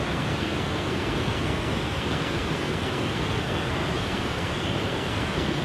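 Water spilling over a wide, stepped waterfall and rushing into the river below: a steady, even rushing.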